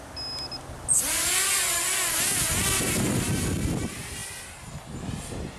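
Walkera F210 racing quadcopter's brushless motors and propellers spinning up for takeoff about half a second in: a loud whine that rises and wavers in pitch with the throttle, then fades as the quad climbs away.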